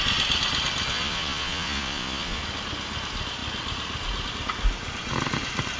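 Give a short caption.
A V-twin motorcycle engine idling steadily, its low firing pulses slowly growing fainter.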